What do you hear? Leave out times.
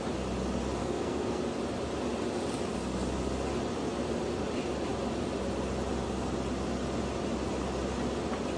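Diesel engine of a JCB backhoe loader running steadily, with no sudden knocks or changes in pitch.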